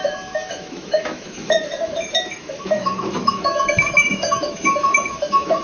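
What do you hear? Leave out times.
A flock of young lambs bleating, many short calls overlapping one after another.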